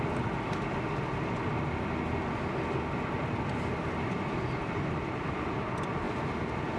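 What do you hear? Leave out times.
Steady vehicle noise: a constant hum and rumble.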